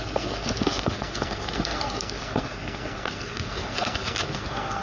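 A kitten jumping and batting at a hanging toy on a bed: faint, irregular soft taps and scuffles of its paws on the blanket and the toy.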